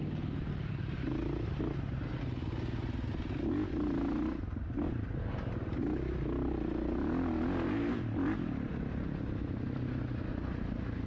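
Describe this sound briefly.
Dirt bike engine running continuously on a trail ride, its pitch rising and falling as the throttle opens and closes.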